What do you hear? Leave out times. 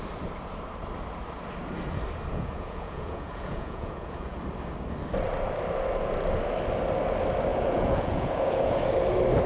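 Wind buffeting the microphone and tyre noise from a road bike riding on a paved path.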